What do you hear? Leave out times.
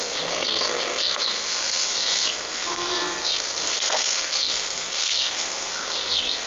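Small birds chirping over and over in short, quick calls against a steady outdoor hiss, with a few light rustles of grass stalks close by.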